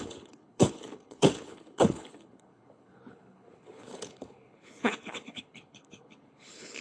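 A brick smashes down on a Furby toy four times in quick succession, about every half second, cracking its plastic shell and innards. Then lighter clatter and rattling of broken plastic pieces, and a short rustle near the end.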